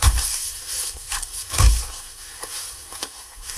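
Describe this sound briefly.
Plastic laptop case being handled and set down on a work surface: scattered knocks and clunks with light rustling between them.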